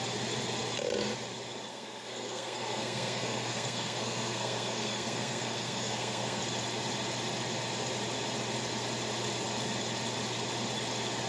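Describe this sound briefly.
Steady whir and low hum of a kitchen fan running.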